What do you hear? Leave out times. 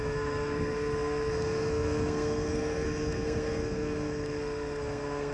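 Bixler RC plane's brushless electric motor and pusher propeller humming steadily, as picked up by its onboard camera.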